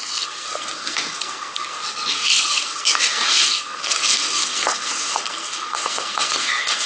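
Paper rustling and soft taps and clicks of paper being handled and pressed as a pocket is glued shut, over a faint steady high hum.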